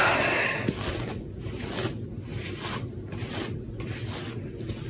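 Hairbrush being pulled through long hair: a faint rasping swish about every half second, the first stroke the loudest.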